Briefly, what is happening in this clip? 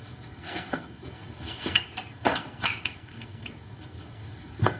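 Exhaust pipe of a Yamaha PW50 being pushed into place against the frame and engine: scattered metal clinks, taps and rubbing.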